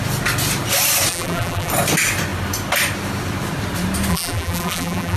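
A few short knocks and rustles of things being handled and moved, over a low steady hum.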